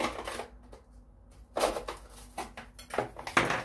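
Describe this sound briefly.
Kitchen handling noise as chives go onto the dough.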